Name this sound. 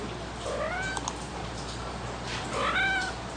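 cat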